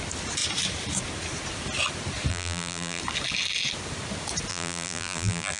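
A sheet of paper being folded and creased by hand: short crisp crackles as fingers press the folds flat, a half-second sliding rustle about three seconds in, and a sharper crackle with a soft thump near the end.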